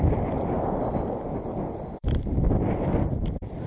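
Loud, dense rumble of wind and handling on the camera's own microphone as the camera is moved about at a fence. It drops out twice, very briefly, about two and three and a half seconds in.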